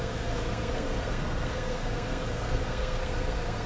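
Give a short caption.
A car idling, heard from inside its cabin.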